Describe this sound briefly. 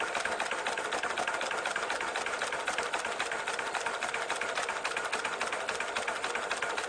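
A miniature steam traction engine running with a quick, even beat of mechanical clatter.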